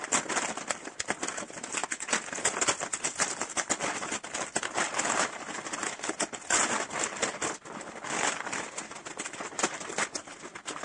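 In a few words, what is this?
plastic wrapping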